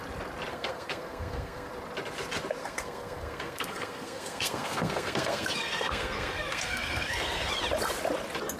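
Boat motor humming steadily over water noise, with scattered clicks and knocks as a fisherman handles a rod and lever-drag conventional reel in its holder and starts winding in a fish. A wavering higher-pitched sound comes in for a couple of seconds past the middle.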